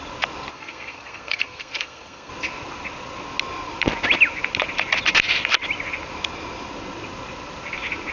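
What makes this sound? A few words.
bird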